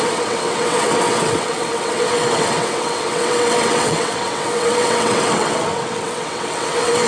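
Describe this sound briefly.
Bissell upright vacuum cleaner running steadily with a humming whine as it is pushed back and forth through a pile of fluff on a rug, its sound swelling and dipping slightly with each stroke.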